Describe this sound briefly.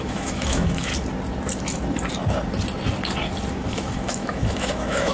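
Wet, sticky squelches and smacks of soft food squeezed in the fingers and eaten by hand, with scattered small clicks, over a faint steady hum.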